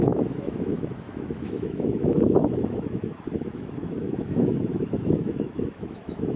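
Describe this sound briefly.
Wind buffeting the microphone: a low, gusty rumble that rises and falls irregularly.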